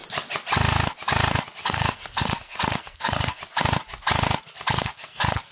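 An animal calling loudly over and over, in a rhythmic run of cries about two a second that starts just under a second in.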